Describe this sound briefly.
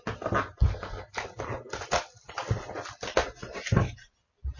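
A sealed hockey card box being opened by hand: a run of irregular crackling and crinkling as the packaging is torn and handled.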